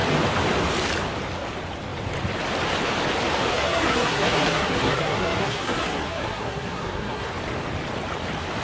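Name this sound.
ocean waves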